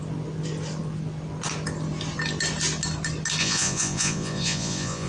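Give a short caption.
A spoon clinking and scraping against a bowl of sauce as more is scooped out.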